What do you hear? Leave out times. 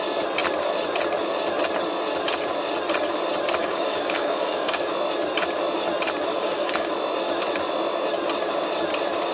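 Hydraulic forging press running steadily, its pump and motor humming with a rapid run of sharp ticks, while it squeezes a hot damascus billet.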